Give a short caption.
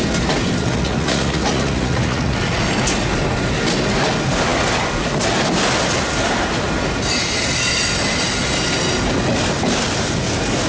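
Freight cars of a long mixed freight train rolling past close by: a steady loud rumble and clatter of steel wheels on rail.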